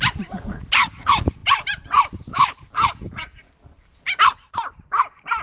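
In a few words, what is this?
puppy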